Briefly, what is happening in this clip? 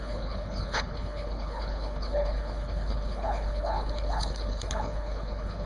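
Small dog panting.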